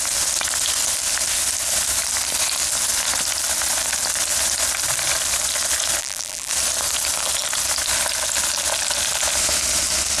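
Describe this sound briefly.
Vegetable patties of grated zucchini, potato, carrot and cheese sizzling as they shallow-fry in hot oil in a nonstick pan.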